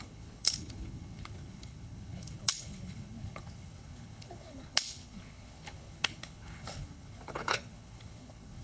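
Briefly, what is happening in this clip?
Wood fire in a clay stove crackling, with sharp, irregular pops and cracks over a low steady rumble.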